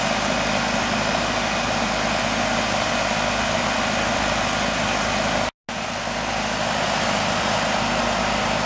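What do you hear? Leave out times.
Goodman central air-conditioning condenser running steadily.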